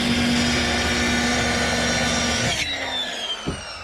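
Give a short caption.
Circular saw cutting an opening in a cabinet panel.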